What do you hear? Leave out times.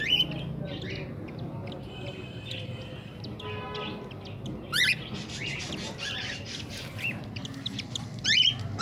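Parrots calling.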